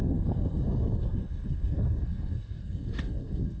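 Low rumbling noise on the microphone of a camera worn against the body, with a single sharp click about three seconds in.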